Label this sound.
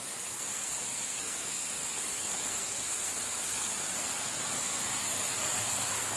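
waterfall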